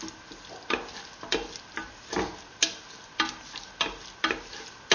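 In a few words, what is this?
stirring pan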